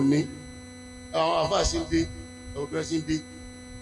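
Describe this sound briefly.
Steady electrical mains hum from a public-address system, with short phrases of a man's voice through the microphone between pauses.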